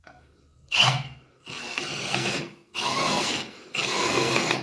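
Hand drill spinning a #4 ORX Plus / Bar Champ chamfer tool against the end of a hardened steel rod (about 50 to 55 hardness). A short burst comes first, then three cutting runs of about a second each, with a motor whine that rises and falls. The cut is jumpy, and a burr is left on the rod.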